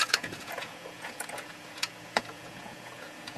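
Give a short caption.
Sharp clicks and light knocks of plastic humidifier parts and wiring being handled during disassembly.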